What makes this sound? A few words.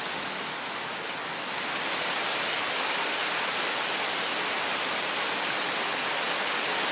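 rain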